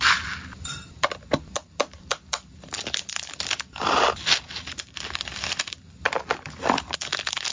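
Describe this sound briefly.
Small plastic snack packets crinkling and tearing open, with dry hamster food pellets, freeze-dried yogurt cubes and fine seed granules pouring and clicking into a clear plastic box. A dense run of sharp crackles and clicks.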